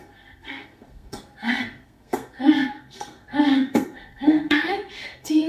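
Short wordless vocal sounds, roughly one a second, each a brief voiced syllable, several set off by a sharp click.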